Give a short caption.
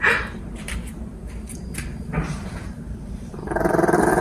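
A Maltese dog growling at being handled in her bed.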